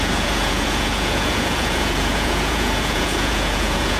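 Madrid Metro train running, heard from inside the carriage: a steady low rumble with an even rushing noise over it.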